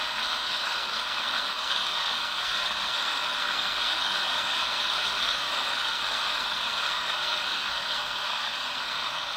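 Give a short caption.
Wind rushing over the microphone with a motorcycle engine running at steady cruising speed, heard from the moving bike.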